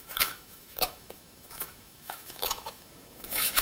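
Large tarot cards being shuffled by hand: faint, crisp clicks and snaps as the card edges strike and slide against each other, a few scattered ones, then a quicker cluster near the end.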